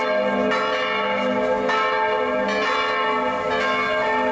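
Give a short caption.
Several church bells swinging full circle and ringing together in a continuous, dense peal. The bells are swung by wheel-and-belt drives.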